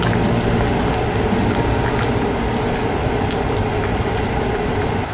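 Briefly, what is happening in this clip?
Broth simmering and bubbling in an enamel pot, with a few light clicks of wooden chopsticks stirring against the pot.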